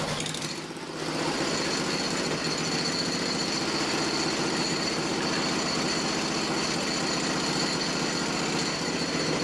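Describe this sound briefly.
Hud-Son Oscar 36 portable bandsaw sawmill running steadily, its engine hum over a noisy mechanical rush.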